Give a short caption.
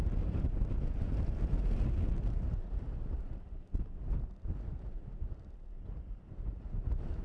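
Strong wind of a ground blizzard buffeting the microphone.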